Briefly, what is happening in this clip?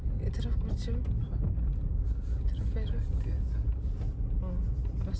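Steady low rumble of a Toyota car driving, heard from inside the cabin: engine and road noise.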